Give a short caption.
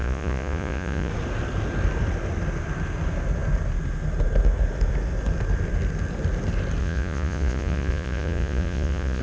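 HO-scale model train rolling along the track, heard from a camera riding on it.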